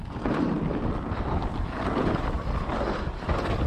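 Wind buffeting the camera microphone on a fast mountain-bike descent, with a steady low rumble and clatter of the bike over the trail.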